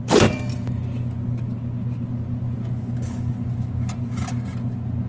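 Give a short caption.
Clicks and knocks of plastic and sheet metal as parts of a desktop computer tower are handled while an optical drive in its caddy is fitted into the drive bay.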